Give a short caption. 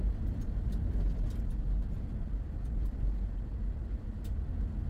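A car driving on a gravel road, heard from inside the cabin: a steady low rumble of tyres on gravel and engine, with faint scattered clicks.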